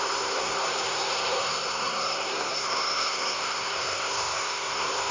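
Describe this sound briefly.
Festool Domino joiner with its hose-connected dust extractor running, plunge-cutting a row of mortises in a mahogany handle blank.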